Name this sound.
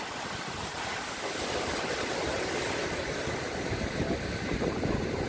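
wind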